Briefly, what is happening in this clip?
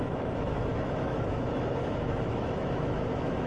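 Steady low running noise of a stationary car, heard from inside the cabin.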